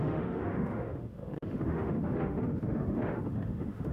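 Wind buffeting the microphone outdoors, a steady noise with a brief sharp dropout about one and a half seconds in where the recording cuts.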